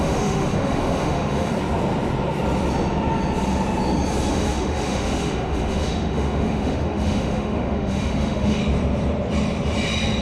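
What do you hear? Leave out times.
Nuremberg U-Bahn train heard from inside the carriage, running through the tunnel with a steady wheel-and-rail rumble.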